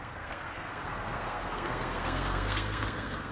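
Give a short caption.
A car passing on a wet road.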